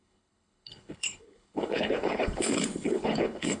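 A wine taster sipping old port and slurping air through it in his mouth: an irregular wet slurping and swishing that starts about two seconds in, after a faint click.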